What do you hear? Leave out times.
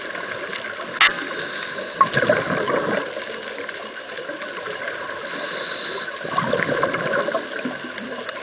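Underwater recording of a scuba diver breathing through a regulator.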